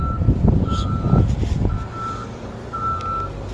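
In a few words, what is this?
backup alarm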